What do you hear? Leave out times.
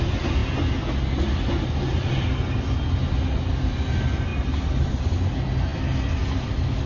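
Union Pacific double-stack intermodal train rolling past close by: a steady loud low rumble of wheels on rail from the container well cars. Faint wheel squeal comes and goes.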